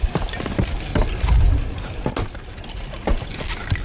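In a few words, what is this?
ice axe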